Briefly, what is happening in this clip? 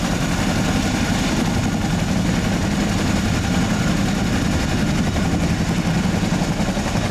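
Boeing CH-47F Chinook taxiing with its twin Lycoming T55 turboshaft engines and tandem rotors running. A fast, steady rotor chop sits over an even turbine whine.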